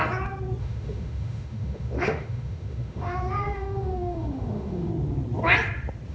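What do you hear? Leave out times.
Domestic tabby cat giving a string of angry yowls, about seven calls, mostly short and sharp.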